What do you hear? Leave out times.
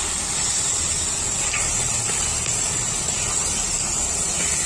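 Jalebi batter sizzling in hot oil as it is piped into the pan: a steady frying hiss.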